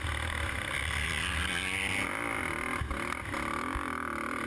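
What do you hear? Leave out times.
Motocross racing quad's engine under race throttle, heard from the rider's helmet camera: its pitch climbs and drops again and again, with a few short dips where it comes off the throttle.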